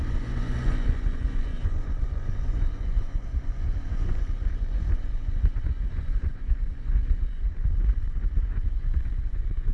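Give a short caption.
Motorcycle engine running on the move, heard from the rider's own bike, under heavy wind rumble on the microphone.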